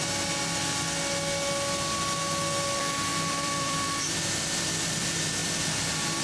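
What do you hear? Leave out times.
Selexx Chief CNC router cutting a wood panel, its spindle and dust-extraction suction making a loud, steady hiss-like noise.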